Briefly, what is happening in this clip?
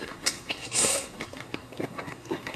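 Close-miked chewing and wet mouth sounds of someone eating a mouthful of spicy instant noodles.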